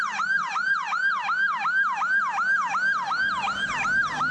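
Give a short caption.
Fire engine responding with its siren.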